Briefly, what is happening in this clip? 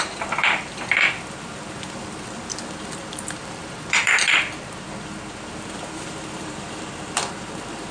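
Stainless steel pot of chicken-feet soup simmering on a gas stove with a steady low bubbling. About ten short, sharp clinks and clatters of spoons and small bowls against the pot stand out over it as seasonings are added.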